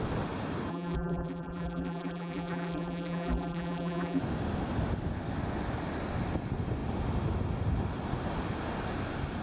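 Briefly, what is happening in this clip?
Ocean surf breaking and washing on a gravel beach, a steady rush of waves, with wind buffeting the microphone in a low, uneven rumble.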